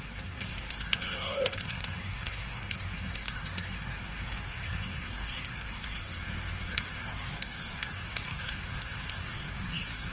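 Open yard fire burning, giving off faint, irregular crackles and sharp pops, with a short rising bird-like chirp about one and a half seconds in.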